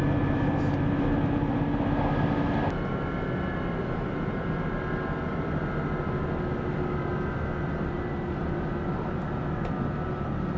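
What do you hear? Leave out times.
Inside the passenger car of a JR Shikoku 2000 series diesel tilting express running: steady engine drone and rail rumble.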